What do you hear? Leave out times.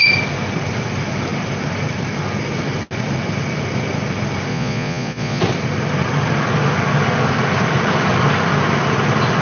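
Kitchen tap running into a stainless steel saucepan to top up water that has been boiling off: two runs of water.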